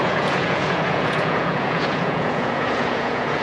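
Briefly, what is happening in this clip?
Diesel-hauled freight train passing at a distance: a steady rumble of the locomotive engines and the wagons rolling along the track.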